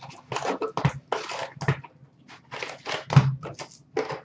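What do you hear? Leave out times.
Cardboard hobby box of trading cards being opened and its foil-wrapped packs handled and torn: a steady run of short crinkling, rustling bursts.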